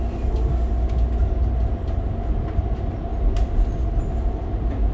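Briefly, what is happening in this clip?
Moving Amtrak passenger train heard from inside the car: a steady low running rumble with a constant hum.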